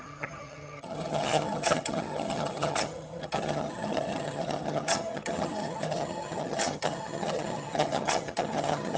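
Silhouette Curio cutting and embossing machine starting a job: quiet at first, then about a second in its motors and tool carriage start a steady whirr, with frequent light clicks.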